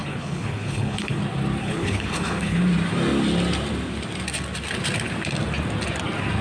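Low rumble of a vehicle engine and road traffic, swelling about halfway through, with faint crisp clicks scattered over it that fit two cats crunching dry kibble.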